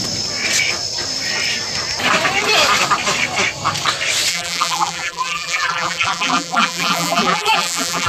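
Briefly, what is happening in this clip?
A flock of domestic ducks quacking.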